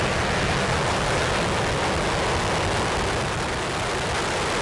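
Falcon 9 rocket's nine Merlin 1D engines firing at liftoff: a steady roar.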